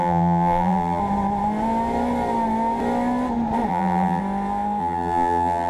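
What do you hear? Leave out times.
Renaultsport Clio's 2.0-litre four-cylinder engine, heard from inside the cabin, driven hard on track. It revs up through the gears with a sharp pitch drop at each upshift, and the revs fall away several times under braking for corners.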